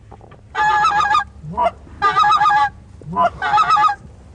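Goose call blown by a hunter in three quick runs of rapid honking clucks, each under a second long, to draw in a lone goose flying overhead.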